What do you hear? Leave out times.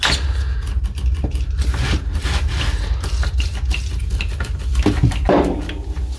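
Parts of a disassembled Milwaukee M18 Fuel impact wrench being handled and cleaned with aerosol contact cleaner: scattered clicks, scrapes and light knocks of plastic and metal.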